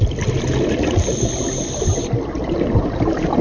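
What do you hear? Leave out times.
Scuba diver breathing through a regulator, recorded underwater: exhaled bubbles gurgle and rush past.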